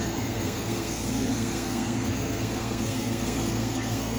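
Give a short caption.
Pet ID tag engraving machine running, its engraving head working on a bone-shaped tag with a steady mechanical hum and whir.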